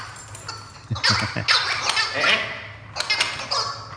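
Wobble Wag Giggle dog ball's gravity-operated noisemaker giggling in several short warbling bursts as the ball is jostled.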